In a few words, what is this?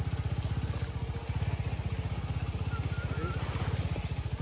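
motorcycle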